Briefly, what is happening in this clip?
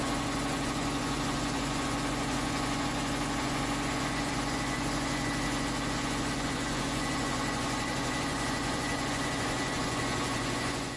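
Metal lathe running steadily, a machine hum with a few held tones.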